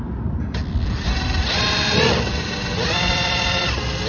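Compact cordless right-angle drill running with a small bit, drilling a pilot hole at a punched mark in a car's front fender area. The motor whine starts about a second in and surges twice.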